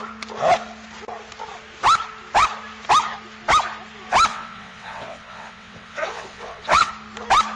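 Young Belgian Malinois-cross female barking at a training helper in protection work: about ten short, sharp barks in quick succession, with a brief pause about halfway through.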